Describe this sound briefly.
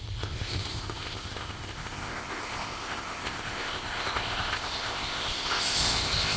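Skis hissing and scraping over groomed snow.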